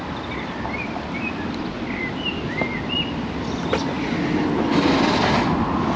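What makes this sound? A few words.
road traffic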